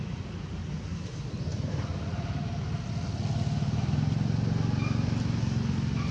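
A motor engine running steadily, growing louder from about three and a half seconds in.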